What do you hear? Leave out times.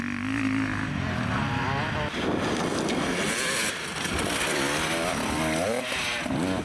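Enduro dirt bike engines revving hard on rocky trail sections, their pitch rising and falling over and over as the riders work the throttle, with short drops between bursts.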